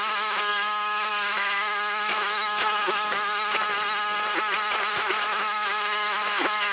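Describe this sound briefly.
Bobcat 743 skid steer's engine running steadily with a buzzy drone that wavers slightly in pitch, as the machine works a stump bucket against a large stump it cannot pull.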